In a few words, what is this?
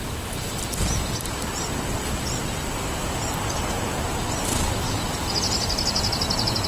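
songbird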